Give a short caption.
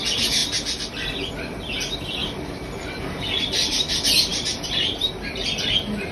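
Baby budgerigar chick making scratchy chirps in repeated bursts while being hand-fed formula from a spoon; these are a chick's feeding calls.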